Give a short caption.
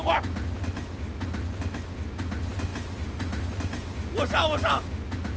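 Steady low rumble of a moving passenger train, running without a break under the dialogue.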